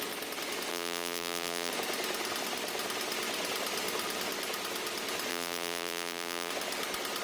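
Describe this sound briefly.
Multi-needle embroidery machine stitching into a baseball cap.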